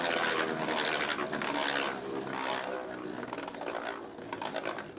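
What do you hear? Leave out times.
Two Beyblade Burst tops spinning and clashing in a plastic stadium.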